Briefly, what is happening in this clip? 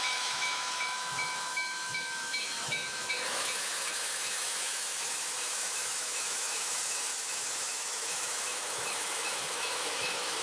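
Steam hissing steadily and loudly from the open cylinder cocks of Nickel Plate Road 765, a 1944 Lima-built 2-8-4 Berkshire steam locomotive.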